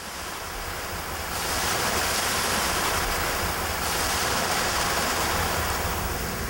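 Steady rushing wind with a low rumble of wind on the microphone, fading in from silence and swelling about one and a half seconds in.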